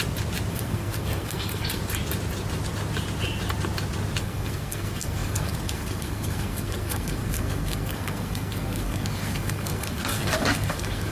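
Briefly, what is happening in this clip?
Guinea pig chewing cucumber: a quick, continuous run of small, crisp crunching clicks.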